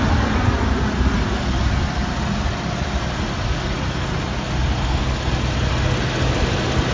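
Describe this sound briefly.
A motor vehicle's engine running steadily, a low hum.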